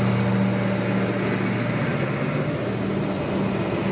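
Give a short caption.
Adelaide 3000 class diesel railcar pulling along the platform and away: a steady low diesel engine drone with wheel-on-rail rumble and a faint whine that shifts in pitch. The sound eases only slightly after the last car has passed.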